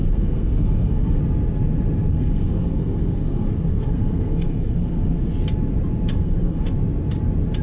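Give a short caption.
Airliner cabin noise on final approach: a steady low rumble of engines and airflow.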